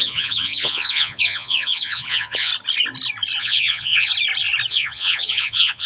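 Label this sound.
myna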